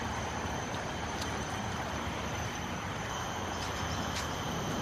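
Steady outdoor background noise: an even rushing hiss with faint high steady tones above it, and no single clear event.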